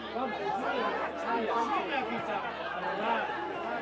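Several voices talking and calling out at once around a football pitch, overlapping and indistinct.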